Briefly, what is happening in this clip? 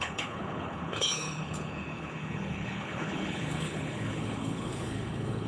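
Arc welding on a leaking motorcycle muffler with a small inverter stick welder.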